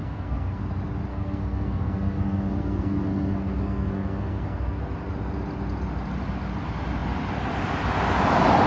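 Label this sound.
passing car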